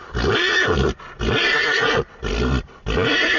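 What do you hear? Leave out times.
A horse whinnying: one long high note that breaks into a run of shorter pulses, fading away.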